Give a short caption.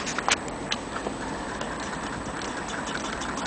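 Antique hand-crank Willcox & Gibbs chain stitch sewing machine running and stitching fabric: a steady, rapid mechanical ticking.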